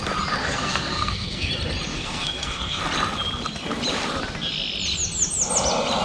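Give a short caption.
Songbirds singing.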